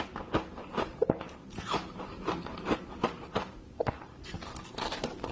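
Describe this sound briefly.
Ice being bitten and chewed: a dense, continuous run of crisp crunches and crackles as a block of powder-dipped ice is bitten off and crushed between the teeth.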